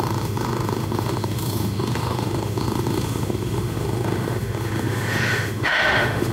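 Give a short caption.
Domestic cat purring steadily and faintly while its head and chin are scratched.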